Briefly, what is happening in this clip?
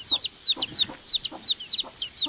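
Baby chicks peeping without pause.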